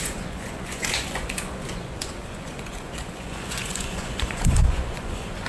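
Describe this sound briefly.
Stiff green leaves rustling and crackling in the hands as rice is folded into leaf packets, in short scattered bursts.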